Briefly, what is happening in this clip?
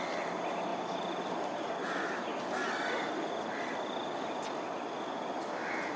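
Crows cawing in scattered short bursts, over a steady background hiss.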